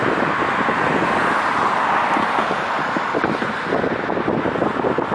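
Steady street and traffic noise, a constant hiss-like rumble, with wind buffeting the microphone.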